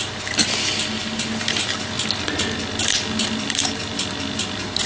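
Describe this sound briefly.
Hard plastic clicking and handling rustle as a battery charger's clip-on plug adapter is worked in the hands.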